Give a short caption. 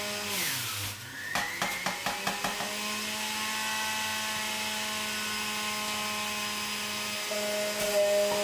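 Electric centrifugal juicer running with a steady motor whine.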